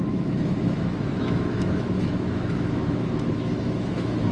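A steady low mechanical hum, like an engine running, with a few faint ticks.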